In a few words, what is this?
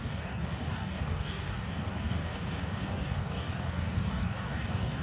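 insects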